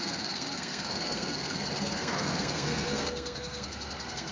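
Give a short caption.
Gauge 1 model locomotive and coaches running along the track: a loud, steady rushing noise.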